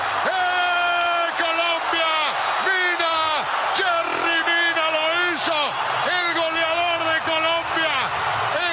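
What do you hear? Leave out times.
A male football commentator's drawn-out goal cry, the long held vowel of "¡Gol!".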